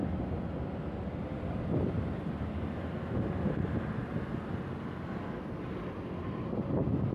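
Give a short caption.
Busy road traffic: vehicle engines running and passing.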